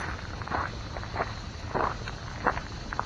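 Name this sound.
footsteps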